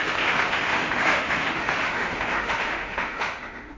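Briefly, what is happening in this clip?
Audience applauding.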